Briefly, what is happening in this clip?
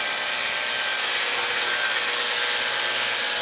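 Hart battery-powered pressure cleaner running steadily: the motor and pump give a steady whine under the hiss of the water spray.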